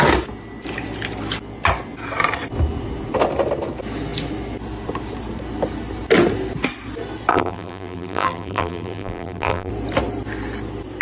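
Clear plastic fridge-organiser bins and the food and bottles going into them, handled on a counter: a scattering of sharp plastic clicks and knocks, one every second or so, the loudest about 6.5 and 7.5 seconds in.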